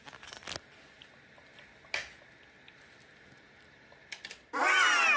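Munchkin kitten eating wet cat food from a plate: faint, scattered little clicks and smacks of chewing. About four and a half seconds in, a brief loud sound slides down in pitch.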